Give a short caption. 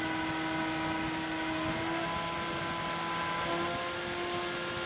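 Electric motor and propeller of a Bix3 RC plane, heard from on board.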